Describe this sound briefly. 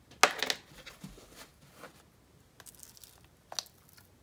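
Slime being pulled from a small plastic tub and scooped with a spoon: short, sticky tearing and crackling sounds.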